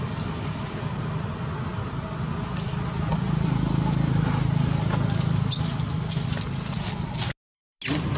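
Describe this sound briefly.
Steady low outdoor rumble, like distant traffic, with scattered small crackles and clicks.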